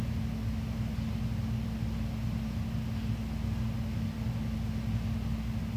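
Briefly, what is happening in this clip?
Steady low room hum with a constant droning tone and a low rumble beneath it, unchanging throughout, with no other sounds.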